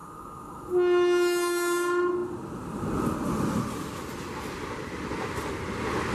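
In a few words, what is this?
train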